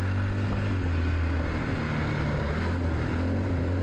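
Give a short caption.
ATV engine running while being ridden, its pitch rising and falling several times with the throttle.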